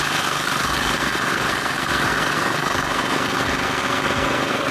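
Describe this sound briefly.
Portable petrol generator engine running steadily, with an uneven low chugging.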